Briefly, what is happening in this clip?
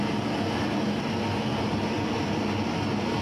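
Handheld gas blowtorch flame hissing steadily as it heats a copper pipe joint for soldering.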